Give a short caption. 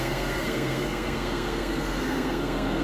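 Dirt-track race car's engine running hard on track, heard from a camera mounted inside the car: a loud, steady engine drone that holds throughout.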